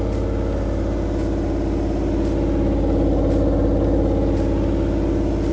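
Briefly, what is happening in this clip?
Freshly rebuilt Chrysler Marine 318 V8, a 1987 truck long block converted to opposite rotation, running on a test stand.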